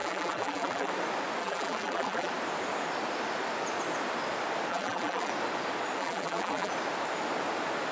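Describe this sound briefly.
Steady rush of a mountain stream.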